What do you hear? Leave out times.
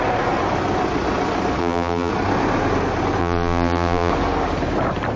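Off-road vehicle engine running under load over a rough, muddy track, heard from inside the cab along with body rattles. Its note drops and picks up again a couple of times.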